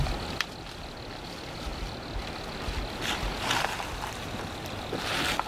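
Leaves and branches rustling as a person pushes through dense, thorny brush, coming in a few louder swells, with a single sharp click just under half a second in.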